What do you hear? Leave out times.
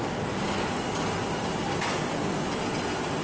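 Steady hiss of an automated surgical-instrument washer line, with water spraying in the rinse tank.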